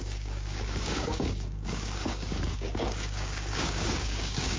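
Bubble wrap and plastic packaging crinkling and rustling as it is handled and pulled off the speakers, with a few sharp crackles.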